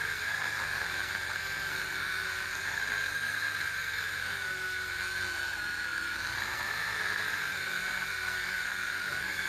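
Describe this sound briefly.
WLtoys V262 quadcopter's motors and propellers whining steadily, as picked up by the camera on the craft itself.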